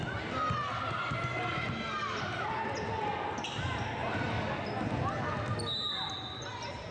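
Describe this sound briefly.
Basketball bouncing on a gym's hardwood floor during play, under steady talk and calls from spectators and players, echoing in a large hall.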